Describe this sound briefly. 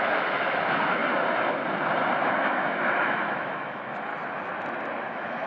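Blue Angels F/A-18 Hornet jets flying past with their jet engines running.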